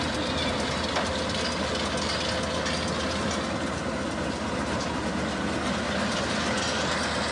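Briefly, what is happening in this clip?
Same Tiger 100 tractor's five-cylinder diesel, fitted with an aftermarket turbo, running steadily under load as it pulls a Feraboli Extreme 265 round baler through straw.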